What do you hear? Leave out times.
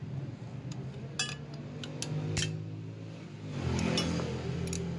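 Steel ring spanner clinking and ticking against double-locked nuts as a stud is unscrewed from a turbocharger housing.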